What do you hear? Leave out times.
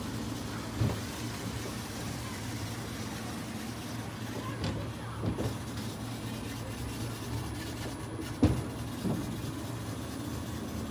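Pedal-powered monorail car rolling along its elevated rail: a steady low rumble from the wheels and drive.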